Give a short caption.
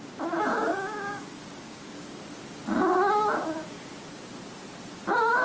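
A chihuahua vocalizing.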